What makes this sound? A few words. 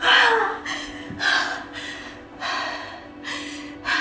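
gasping breath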